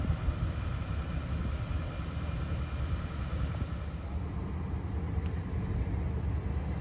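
Fire engine idling steadily, a low rumble with a faint whine above it.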